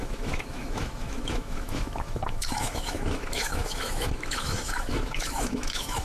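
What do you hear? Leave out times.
A person biting and chewing slushy ice: a run of irregular crunching bites and chewing, with the crackle of ice breaking in the mouth.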